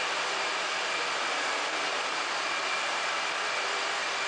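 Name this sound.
machine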